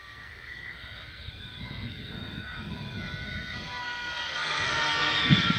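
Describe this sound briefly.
RC model C-130 Hercules making a low flypast.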